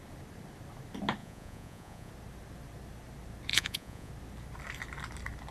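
Thin plastic bag crinkling as it is picked up and handled, from about five seconds in, over a steady low hum. A couple of sharp clicks come a little before it, one about a second in and a louder double click just before four seconds.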